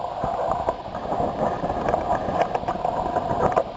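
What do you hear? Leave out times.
Feral pigeons flapping their wings close by as they take off and land, heard as short sharp flutters over a steady hum of traffic and wind on the microphone.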